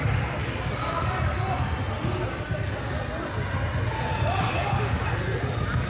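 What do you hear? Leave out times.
Sounds of a basketball game on a hardwood court in a large gym: a ball bouncing, many short high-pitched sneaker squeaks, and the mixed voices of players and onlookers.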